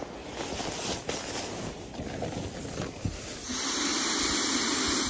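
Nylon fabric and stuff sacks rustling and crinkling as they are handled. About two thirds of the way in, a steady breathy hiss begins as air is blown by mouth into the valve of an inflatable camping pad. It breaks off near the end for a breath.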